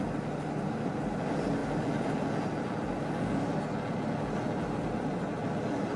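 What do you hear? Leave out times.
Steady cab noise of a semi truck driving at highway speed: the diesel engine's drone mixed with tyre and road noise, heard from inside the cab.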